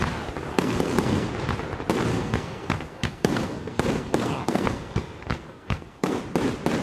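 A Gau 'Hammer' 60-shot compound firework cake firing in quick succession: a fast, irregular string of sharp reports from the shots and bursting shells, several a second, over a continuous noise of launches and crackle.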